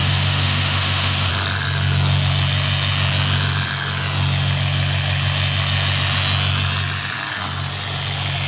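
Milwaukee angle grinder with a wet polishing pad running against a wet vanity countertop, polishing out a scratch. The motor runs with a steady hum over a hiss, the hum dipping briefly a few times.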